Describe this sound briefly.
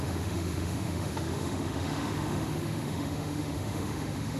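A field of dirt-track race cars running around the oval, their engines a loud, steady drone with revs rising and falling as they pass.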